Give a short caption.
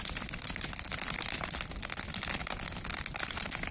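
Bonfire of old scrap wooden boards burning with tall flames, crackling densely and unevenly over a steady hiss.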